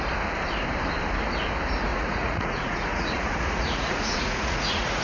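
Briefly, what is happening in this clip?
Steady rain falling on garden trees and shrubs, with small birds chirping in short high notes now and then through the rain.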